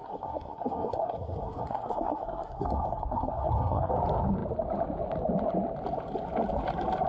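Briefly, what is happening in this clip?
Muffled underwater sound picked up by a camera below the surface while snorkeling.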